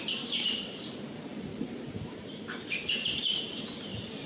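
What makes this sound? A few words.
animal chirps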